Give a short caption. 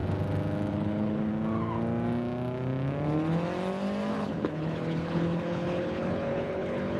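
Drag-race engines at full throttle in several short clips: a classic Ford Mustang drag car doing a tyre-smoking burnout.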